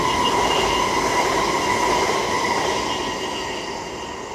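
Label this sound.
train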